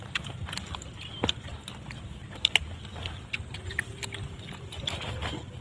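Scattered short, sharp clicks and crackles of grilled bird meat being torn by hand and cut with a large knife on a banana leaf, mixed with chewing as the meat is eaten.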